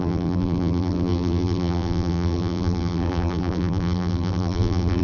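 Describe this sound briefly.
Motorcycle engine running at a steady cruise under wind and road noise.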